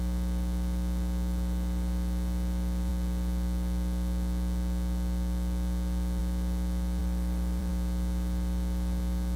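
Steady electrical mains hum: a low, even buzz with a ladder of higher overtones, holding the same level without a break.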